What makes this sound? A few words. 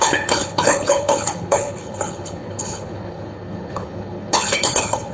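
spoon stirring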